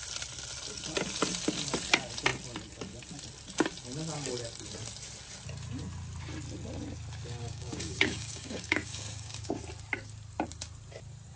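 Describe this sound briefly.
Food frying in hot oil in a clay cooking pot: a steady sizzle with spattering crackles and occasional knocks.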